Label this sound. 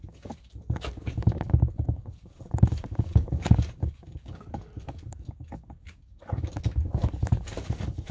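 footsteps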